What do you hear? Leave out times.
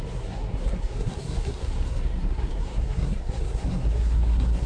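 A car driving on a wet town street, heard from inside the cabin: a steady low road and engine rumble that swells and eases slightly.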